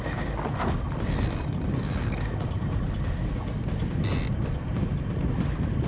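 Wind rumbling on an action camera's microphone, with three short hissing splashes of water as a hooked tarpon thrashes at the surface beside the boat.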